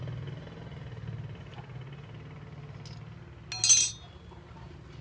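One sharp metallic clink of a steel hand tool against metal about four seconds in, ringing briefly, over a steady low hum.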